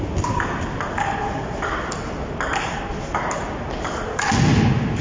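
Table tennis rally: the ball clicking off paddles and the Donic table about twice a second, each hit a short ringing pock. A louder thump comes about four and a half seconds in.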